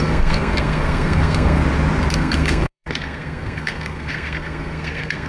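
Small magnetic metal balls clicking as fingers snap them together and press them into place: scattered light, sharp ticks over a steady background hiss, with a brief dropout about halfway through.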